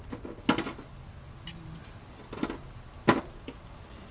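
A handful of sharp metallic knocks and clinks from hand tools and small metal parts being handled in an engine bay, one with a brief high ring.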